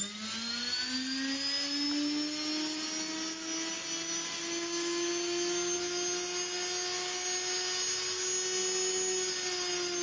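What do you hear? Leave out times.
Washing-machine motor, a brushed universal motor, running bare on the bench from the mains. After a click, its whine climbs quickly in pitch as it spins up to high speed and holds there.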